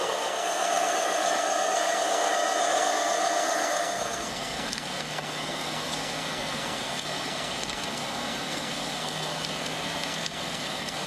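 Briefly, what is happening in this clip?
Radio-controlled fire truck sounds.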